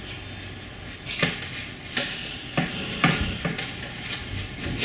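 A paintbrush working paint on a palette: faint dabbing and scraping with several short taps about half a second to a second apart, and a brief scrubbing swell near the end.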